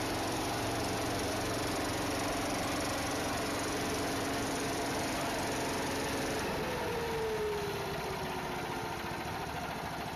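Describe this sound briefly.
Small Honda petrol engine driving a road dust blower at high speed, its steady engine note under a loud rush of air.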